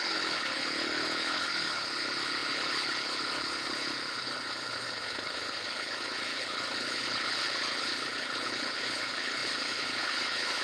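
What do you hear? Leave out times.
Quad bike engine running, heard faintly.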